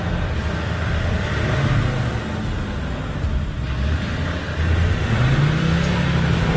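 Land Rover Defender 130 pickup's engine working under load as it ploughs through a deep mud rut, with a rev rise about four and a half seconds in, over the churn of tyres and mud.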